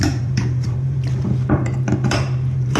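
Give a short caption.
Boning knife scraping meat and fat off a dry-aged ribeye's rib bone to french it.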